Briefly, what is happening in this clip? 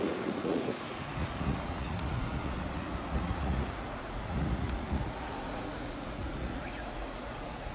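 Radio-controlled floatplane's motor and propeller running at takeoff power as it runs across the water and lifts off.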